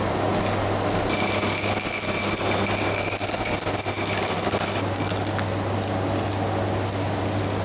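Chopped hazelnuts and chocolate chips scattered from small glass bowls onto cake batter: a light patter of falling pieces with clinks of spoon and glass, busiest from about one to four and a half seconds in. A steady low hum runs underneath.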